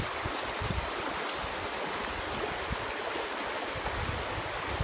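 Shallow creek water running steadily over rocks and riffles.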